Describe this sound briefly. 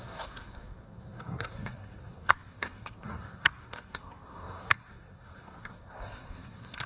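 BB gun being handled and fired: a string of sharp clicks and snaps.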